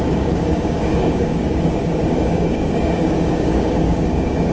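A Pilatus PC-12's single Pratt & Whitney PT6A turboprop engine and propeller, heard from inside the cabin while the aircraft taxis. It makes a steady, loud drone with a faint, steady high tone above it.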